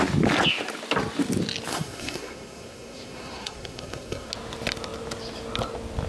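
Rear door of a box Chevy opened by its chrome handle: a few sharp latch clicks and knocks at the start. After that come a few faint, scattered handling clicks over a low, steady hum.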